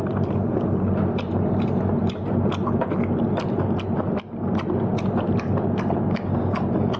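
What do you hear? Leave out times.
Someone eating close to the microphone: many irregular sharp clicks of chewing and utensils over a steady, loud rushing background noise.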